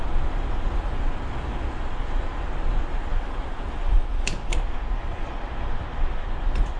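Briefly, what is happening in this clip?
Diesel pump dispensing fuel.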